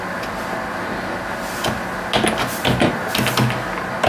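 Computer keyboard keys being typed: a short run of irregular keystroke clicks starting a little before halfway through, as a short word is typed.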